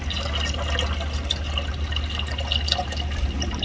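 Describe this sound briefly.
Water running steadily into a plastic watering can as it fills.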